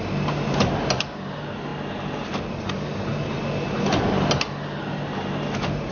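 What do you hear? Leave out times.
Automatic cotton swab machine running: a steady motor hum under fast, dense clicking and clattering from the swab conveyor and mechanism.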